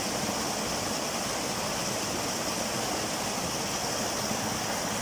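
Small cascade of a mountain stream: water spilling over a rock ledge into a frothy pool, a steady rush of falling water.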